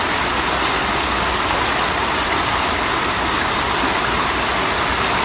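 Shallow rocky stream flowing over stones: a steady, even wash of water.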